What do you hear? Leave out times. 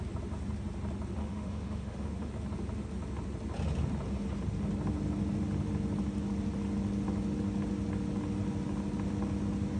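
LG Turbodrum top-loader washer spinning on its direct-drive motor.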